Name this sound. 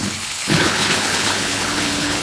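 frying food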